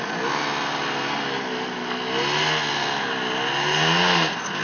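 Snowmobile engine running at high revs while skipping across open river water, its pitch rising and falling in waves. It is loudest about four seconds in, dips briefly, then climbs again near the end.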